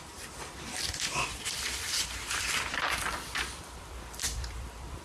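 Glossy magazine pages rustling and crinkling as they are turned, with one sharp paper snap near the end.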